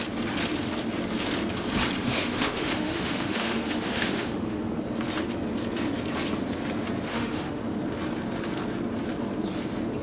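Paper wrapping rustling and crinkling as it is pulled off a block of raw tuna. The crackling is densest in the first half and thins out later, over a steady low hum.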